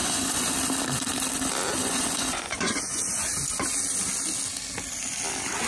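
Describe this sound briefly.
Hot stones and meat sizzling and hissing in a steaming aluminium pot as khorkhog is layered, with a few sharp clinks.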